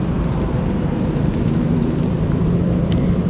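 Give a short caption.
Road traffic: motor vehicle engines running and passing close by, with a continuous rush of road noise.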